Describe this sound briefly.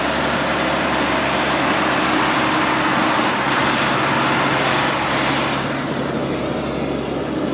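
Diesel engine of a semi-truck pulling two tanker trailers up a steep mountain grade, labouring in a steady heavy drone over tyre noise.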